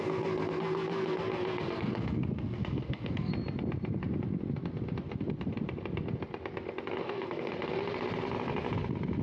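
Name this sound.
motorcycle engine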